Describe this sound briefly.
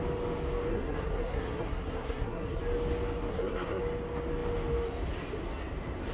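R188 subway car with Bombardier MITRAC propulsion running on the rails, heard from inside the car: a steady low rumble and wheel clatter.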